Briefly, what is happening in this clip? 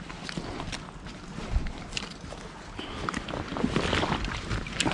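Irregular splashing and sloshing of hands in shallow creek water as a brown trout is held in the current and let go, with bursts of water noise coming and going.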